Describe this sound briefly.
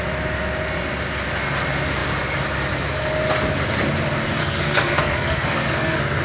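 Diesel engine of a long-reach Kobelco excavator on a pontoon barge running steadily while it digs.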